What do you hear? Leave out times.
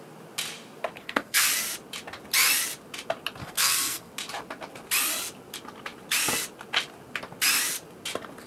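Cordless electric screwdriver backing out small screws from a plastic battery enclosure.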